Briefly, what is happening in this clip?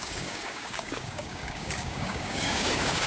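Small sea waves lapping and washing on a pebble shore, with wind buffeting the microphone.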